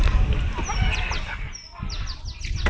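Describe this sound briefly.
Birds chirping: many short, high calls, some of them quick falling notes, over a faint low rumble.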